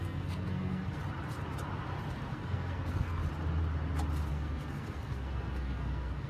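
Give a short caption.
Steady low hum of a parked vehicle's engine idling, with a few sharp knocks now and then.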